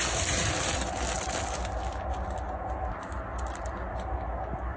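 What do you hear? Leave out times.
Plastic bread bag crinkling and rustling in the hands, with many small crackles.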